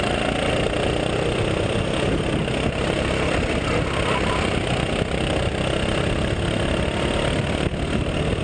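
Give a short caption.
Rental go-kart engine running at racing speed, heard from on board, its note rising and falling through the corners, with wind rushing over the camera microphone.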